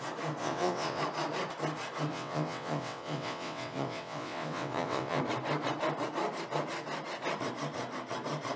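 Japanese ryoba pull saw cutting through protruding wooden splines at a box corner, trimming them flush with quick, even back-and-forth strokes. Near the end the sawing stops and an electric sander starts with a steady hum.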